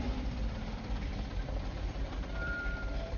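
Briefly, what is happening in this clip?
Light cargo truck's diesel engine running steadily under load as the truck creeps along a rough dirt climb, a deep even rumble.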